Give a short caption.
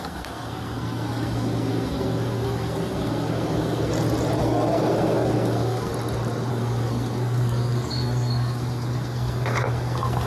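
Gasoline pouring from a plastic gas can into a push mower's fuel tank.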